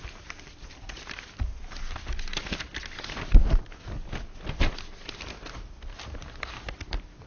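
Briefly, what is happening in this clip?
Papers rustling and being handled close to a podium microphone, with several dull thumps.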